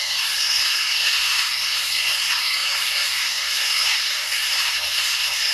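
Electric beard trimmer buzzing steadily while it is run along the beard at the jaw, its tone wavering slightly as the blades pass through the stubble.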